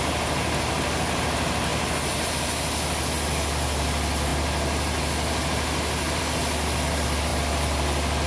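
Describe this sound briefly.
Large sawmill band saw machinery running with a steady low drone.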